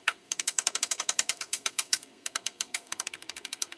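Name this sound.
wood chopping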